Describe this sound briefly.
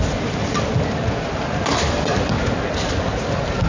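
Badminton rally.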